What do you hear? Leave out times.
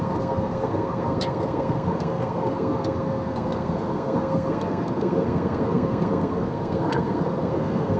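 Jet airliner cabin noise in cruise: a steady rush of engine and airflow noise with a constant hum, heard inside the cabin.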